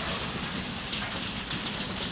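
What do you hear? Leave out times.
Heavy hailstorm: hailstones and rain pelting the ground and nearby surfaces in a loud, steady, dense clatter of countless small impacts.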